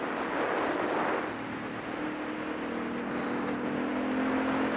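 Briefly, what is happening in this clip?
Supermoto motorcycle engine running at road speed.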